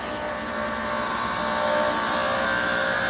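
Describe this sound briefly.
Quick Mill Anita Evo espresso machine's vibratory pump humming steadily at full brew pressure after pre-infusion, pushing water through the E61 group and the coffee puck.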